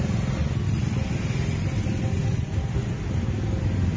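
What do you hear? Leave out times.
Motor scooter engines running at low speed in dense, slow-moving scooter traffic, the nearest engine giving a loud, steady, low, rapid note.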